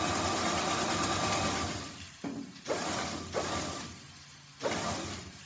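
Cattle feed being scooped and poured into a bucket: one long rattling pour, then four shorter scoops.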